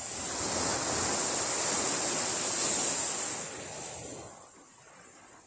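A small sea wave breaking on the beach and washing up the shore: a rush of surf that builds over about a second, holds, then fades away about three and a half to four and a half seconds in.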